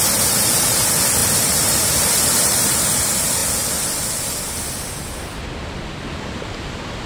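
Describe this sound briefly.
Rushing water of a waterfall and rapids: a steady, even roar.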